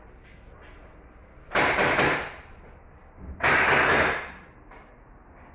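Pneumatic nail gun on an air hose fired into a treated-wood bed frame in two loud bursts about two seconds apart, each a quick run of shots with a hiss of air.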